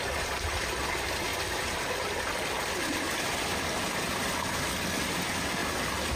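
Tubewell water gushing steadily from a pipe and splashing into a concrete tank, falling onto a person ducked under the stream.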